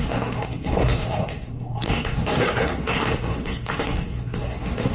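Crinkling and rustling of a small plastic snack packet being handled, in irregular bursts.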